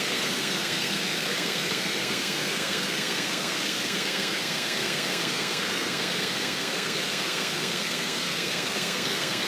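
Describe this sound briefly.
Row of oxy-fuel cutting torches on a multi-torch CNC flame cutting machine hissing steadily as they burn through steel plate, with a faint high tone running through the hiss.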